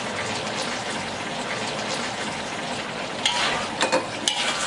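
Beef and potato braise sizzling in a wok over high heat as the sauce reduces and thickens with a thin starch slurry. About three and a half seconds in, a ladle knocks and scrapes against the wok a few times as the stew is turned.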